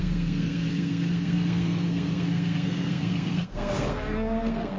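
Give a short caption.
Rally car engine revved hard, swinging up and down again and again as the car drifts, with tyre squeal and a few sharp cracks from the exhaust.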